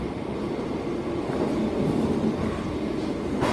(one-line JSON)
{"title": "Wels Messe, Wels, Österreich - Almtalbahn", "date": "2021-08-03 13:28:00", "description": "Train ride Almtalbahn from station traun to station wels messe", "latitude": "48.15", "longitude": "14.02", "altitude": "314", "timezone": "Europe/Vienna"}